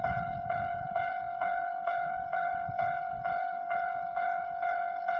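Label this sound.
crossing bell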